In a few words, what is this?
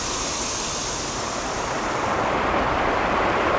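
creek water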